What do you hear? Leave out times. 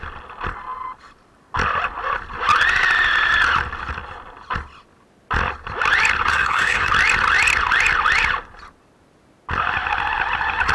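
RC car's motor, heard from a camera mounted on the car, whining in repeated bursts of throttle. The pitch rises and falls within each burst, and short silences fall between bursts.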